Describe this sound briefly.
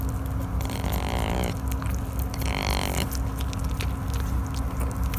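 White-tailed deer fawn chewing and mouthing a hand-held banana close to the microphone: many small wet clicks, with a few short rushes of noise, over a steady low rumble.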